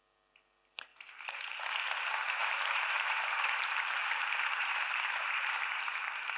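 Audience applauding: it starts about a second in, builds up, holds steady, and tapers off near the end.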